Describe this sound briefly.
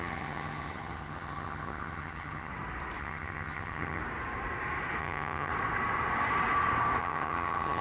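Road traffic going past.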